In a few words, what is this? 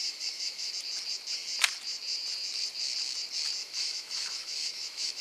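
insects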